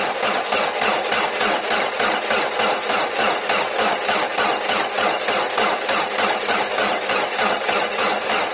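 Peugeot 205's 1.4 L TU3 four-cylinder petrol engine being cranked by its starter on jumper leads in −10 °C cold, turning over slowly at about four to five even beats a second without catching.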